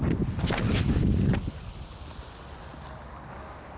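A disc golf backhand throw off a concrete tee pad: rumbling, wind-like noise with scuffing steps and a couple of sharp clicks over the first second and a half as the thrower drives through and releases. Then quieter outdoor background.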